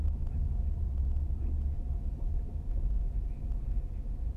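Low, steady rumble of a taxi's engine and road noise inside the cabin as it moves slowly in traffic, with a faint steady hum above it.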